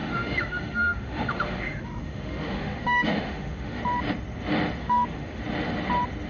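Radio New Zealand's top-of-the-hour time pips, five short beeps about a second apart, heard over shortwave on a Tecsun S-2200x receiver, with steady hiss and sharp crackles of static.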